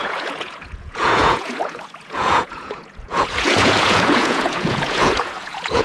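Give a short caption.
A person swimming in a lake: irregular splashing and sloshing of water close to the microphone at the water's surface, stroke after stroke.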